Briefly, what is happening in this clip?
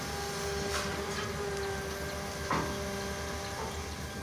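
Hitachi UH083 long-arm hydraulic excavator's diesel engine running steadily under hydraulic load, with a steady whine over the engine note.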